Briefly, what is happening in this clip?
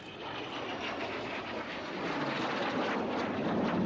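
Folland Gnat jet's single Orpheus turbojet on a fast pass.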